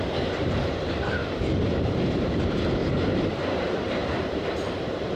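New York City subway G train running through a tunnel: a steady rumble of wheels on rail, with a few faint clicks.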